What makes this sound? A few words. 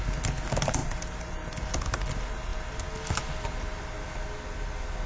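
computer keyboard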